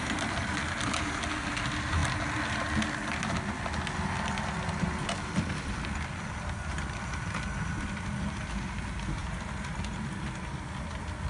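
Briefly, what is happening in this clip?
A model diesel shunter locomotive running slowly, with a faint motor whirr and light clicking of its wheels and the wagons' wheels over the rail joints and points.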